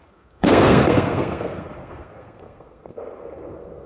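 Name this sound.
firecracker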